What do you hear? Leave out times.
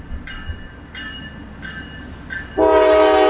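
Norfolk Southern diesel freight locomotive sounding its horn in four blasts.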